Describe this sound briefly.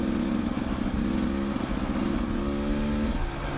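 Dirt bike engine running under load on a trail, its pitch climbing through several rising pulls, about four of them, with the throttle easing off in between.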